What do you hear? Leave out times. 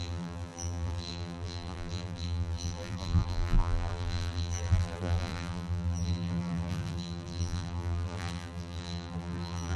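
Kayak paddle dipping and splashing through calm floodwater.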